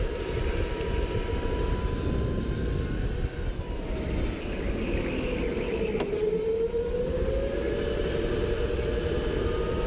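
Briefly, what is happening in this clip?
Electric go-kart motor whining at speed, its pitch rising and falling with the kart's speed through the corners, over a steady low rumble of tyres and vibration.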